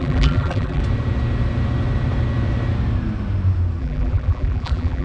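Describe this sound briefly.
Excavator diesel engine running under load with the hydraulics working, heard from inside the cab.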